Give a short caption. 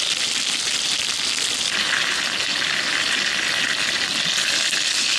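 Whole frog frying on a hot stone slab over a wood fire.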